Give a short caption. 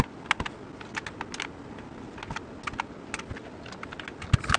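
Round plastic typewriter-style keycaps being pressed onto and pulled off the red switches of a mechanical keyboard by hand: irregular sharp plastic clicks and clacks, some in quick runs, others single and louder.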